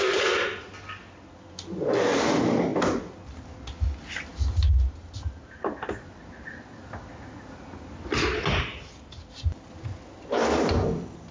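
A roll-out vehicle awning being handled and fitted on a truck roof: four long sliding scrapes as its tubes and case are pushed along the mounts, with clicks and knocks in between and a dull thump about four and a half seconds in.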